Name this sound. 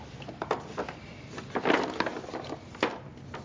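handling noise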